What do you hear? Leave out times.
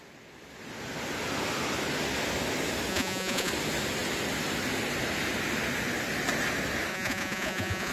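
Waterfall and whitewater cascades in a rock gorge, a steady loud rush of falling water.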